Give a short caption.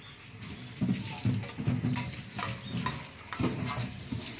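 A metal spatula clinking and scraping against a steel plate and a cooking pot as curry is served, in a dozen irregular clicks and knocks with some dull low thuds.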